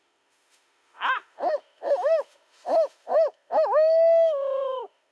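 Barred owl hoot: about six short rising-and-falling hoots in a quick rhythm, then one long drawn-out note that drops in pitch at its end.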